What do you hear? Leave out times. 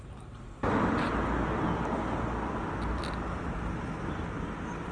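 Road traffic noise at the roadside.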